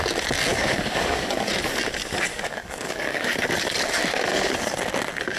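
Crackling, rustling handling noise on an action camera's microphone as it is jostled, with scattered clicks and knocks.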